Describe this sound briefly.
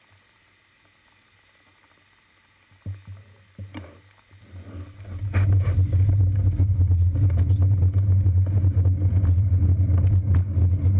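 Loud, steady low rumble of a bicycle riding on wet city pavement, carried through the seat-post camera mount.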